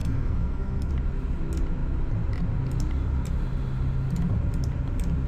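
Irregular clicking of a computer mouse and keyboard, about ten sharp clicks spread unevenly, over a steady low hum.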